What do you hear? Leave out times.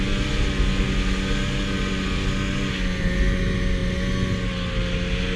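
Arctic Cat snowmobile engine running at high, steady revs.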